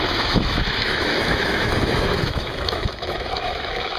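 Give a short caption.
Wind blowing across the camera microphone.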